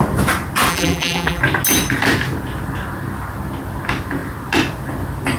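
Metal spoons being laid into a dishwasher's plastic top cutlery tray: a series of light clinks and knocks, the loudest about one and a half seconds in.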